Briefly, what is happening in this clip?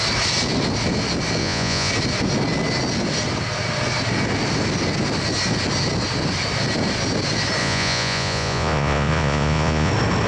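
C-130H Hercules' four Allison T56 turboprop engines running as it taxis: a steady, loud propeller drone with turbine whine.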